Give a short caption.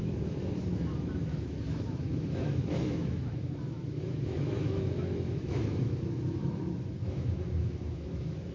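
Motorcycle engines running at the curb.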